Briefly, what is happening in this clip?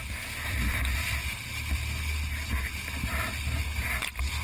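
Rushing water and splashing of a fishing boat's bow wave against a camera held at the surface, over a steady low rumble from the moving boat.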